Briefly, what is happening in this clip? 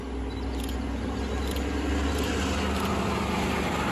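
XPT passenger train approaching on diesel power.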